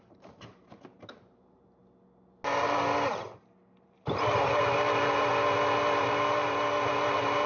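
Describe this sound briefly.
Single-serve personal blender blending a green smoothie.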